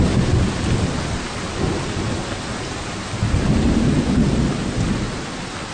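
Thunder rumbling in two rolls, the first about half a second in and a longer one around three and a half seconds in that dies away, over a steady hiss of rain.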